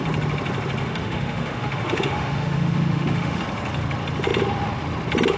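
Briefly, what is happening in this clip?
Yamaha Mio Z scooter's single-cylinder engine running with the CVT cover off, its speed rising and falling a few times, with a rough rattling 'trek tek tek' and scattered sharp clicks from the CVT drive. The owner traces the rattle to the variator's roller housing, worn loose at its bushing and plastic slider pins.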